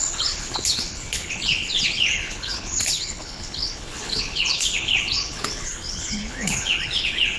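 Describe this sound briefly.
A flock of small birds chirping and twittering continuously, many quick overlapping calls. A handful of sharp clicks or knocks are spread through it.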